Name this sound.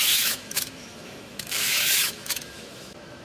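hand tool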